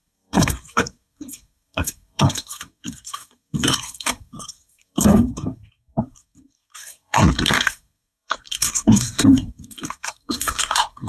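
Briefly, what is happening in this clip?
Clear glitter slime squeezed and kneaded by hand in a glass bowl, making a run of short, irregular squelches and pops.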